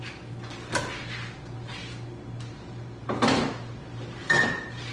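Kitchen handling sounds over a steady low hum: a light click, then a refrigerator door pulled open about three seconds in. Just after comes a sharp clink with a brief ring, the loudest sound.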